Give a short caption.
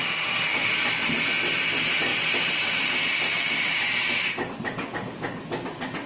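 Spice-grinding mill (pulverizer) running steadily as it grinds roasted dried red chillies and spices into sambar powder.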